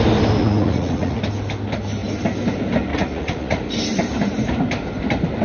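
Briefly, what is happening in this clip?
A diesel locomotive approaches under power and passes close by.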